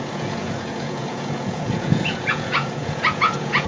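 A dog giving about six short, high yips in quick succession during the second half, over a faint steady hiss.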